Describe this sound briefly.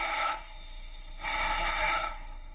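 A TCS WOW101 Steam V4 DCC sound decoder plays a Hancock-style three-chime steam whistle through a model locomotive's small factory speaker. It gives a series of long and short blasts of a deep chord, with steam hiss between them.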